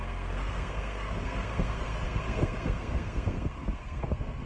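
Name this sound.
tractor engine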